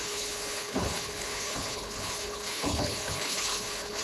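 Chopped onions, beef and tomato paste sizzling in hot oil in a non-stick wok as a silicone spatula stirs them, with a couple of soft knocks about a second and three seconds in, over a faint steady hum.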